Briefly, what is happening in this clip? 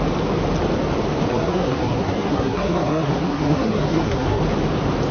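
Steady low rushing noise with no distinct events, and a few faint ticks.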